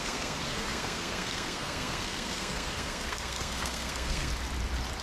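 Steady, even rush of running water from a forest creek with a small waterfall. A low rumble swells about three and a half seconds in.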